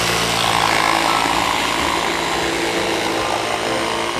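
Milwaukee M18 FUEL brushless cordless jigsaw running steadily as it cuts a straight line through a wooden board along a clamped straightedge. It is set to orbital setting 3, the fastest, most aggressive cutting stroke.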